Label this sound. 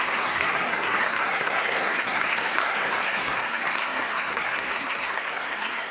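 applause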